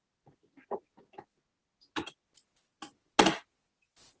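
A handful of faint, irregularly spaced clicks and taps, the loudest about three and a half seconds in.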